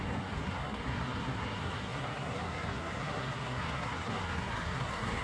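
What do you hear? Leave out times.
A truck engine idling steadily, a constant low rumble.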